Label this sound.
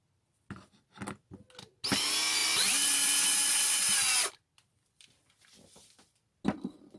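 power tool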